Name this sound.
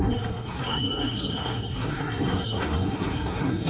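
cow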